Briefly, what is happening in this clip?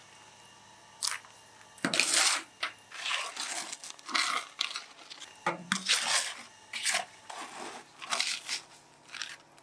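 Metal shovel scraping and crunching through hot ash, embers and loose bricks in a brick roasting pit, in irregular strokes, as clay-wrapped beggar's chickens are dug out of the ash.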